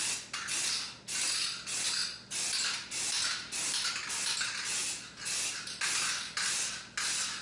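Rust-Oleum aerosol spray can being sprayed onto window glass in short repeated blasts: a hiss a little under twice a second, each lasting under half a second, as the second coat of frosted-glass coating goes on.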